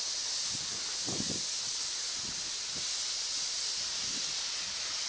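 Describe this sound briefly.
Small Hunslet quarry steam locomotive pulling away with a goods train, steam hissing steadily from around its cylinders, with a few faint low beats beneath.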